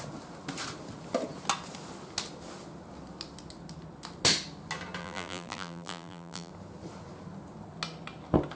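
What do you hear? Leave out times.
Scattered metallic clinks and knocks as a small foil-wrapped charcoal starter on its stove base is handled and set onto a wire trivet stand on concrete.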